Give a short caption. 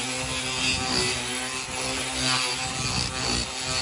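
Angle grinder with a wood-carving cutter on an extension shaft, running and grinding a round hollow into a wooden board.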